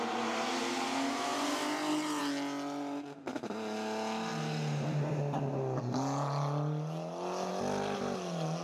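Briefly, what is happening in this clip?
Competition car engines at hard throttle on a hillclimb, revving up and dropping back again and again through gear changes and braking for the bends. Several cars pass in turn, the last with a deeper engine note.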